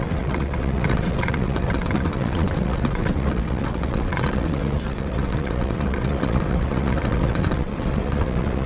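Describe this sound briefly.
Steady rumble of a vehicle driving over a rough, potholed gravel road, heard from inside the vehicle, with a few brief rattles from the bumpy surface.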